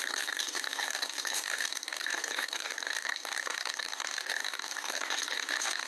Bogart Hall, Ithaca, NY, USA - Icicle Drip (Omindirectional)
Dripping Icicles by Bogart Hall. Recorded with an Omnidirectional mic that was shielded from the water by cold hands.